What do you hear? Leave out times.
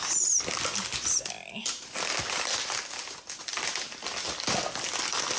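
Black plastic poly mailer bag crinkling and rustling in irregular bursts as shrink-wrapped boxes are slid out of it.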